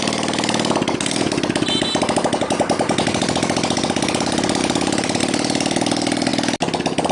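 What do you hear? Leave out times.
A 110cc single-cylinder four-stroke motorbike engine in a homemade three-wheeler runs and revs as the trike is ridden, its note rising and falling.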